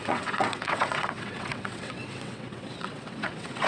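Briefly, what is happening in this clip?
Dry grey dirt lumps crumbled by hand in a plastic bucket, crackling and pattering as they break and the crumbs fall. The crackles come in irregular bursts.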